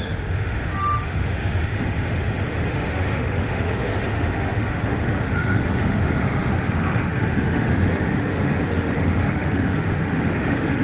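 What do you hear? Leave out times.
Intermodal freight train of flat wagons carrying swap bodies and semi-trailers rolling past steadily: a continuous rumble of wheels on rail, with brief, faint wheel squeals now and then.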